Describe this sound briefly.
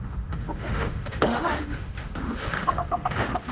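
Chickens clucking in a stream of short, repeated calls while a person reaches in among them to catch one, the flock disturbed.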